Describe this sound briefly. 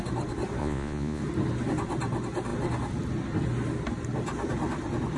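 A coin scraping the coating off a scratch-off lottery ticket, a continuous rough scratching.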